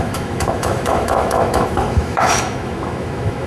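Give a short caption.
Chef's knife cutting carrots into julienne strips on a cutting board: a quick run of taps as the blade strikes the board.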